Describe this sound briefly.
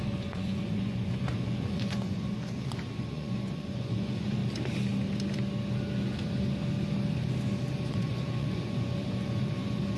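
Jet airliner cabin noise as the plane rolls out after landing and onto a taxiway.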